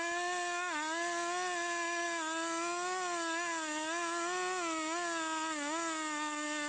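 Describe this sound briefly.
Husqvarna 440 two-stroke chainsaw at full throttle cutting through a log, its pitch wavering as the chain bites.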